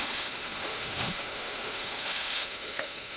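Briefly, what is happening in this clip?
A steady, high-pitched insect trill.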